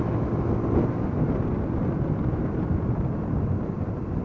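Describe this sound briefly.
Kawasaki Bajaj CT100 100cc single-cylinder motorcycle running at a steady cruise, its engine hum under heavy wind rushing over the camera microphone.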